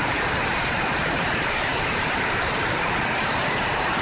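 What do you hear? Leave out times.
Torrential rain driven by very strong wind, a loud, steady rush of rain and wind.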